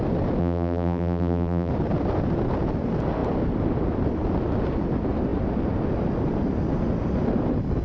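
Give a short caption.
Steady wind noise buffeting the microphone of an action camera on a Kawasaki Z1000 motorcycle at riding speed, with the bike's running noise mixed underneath.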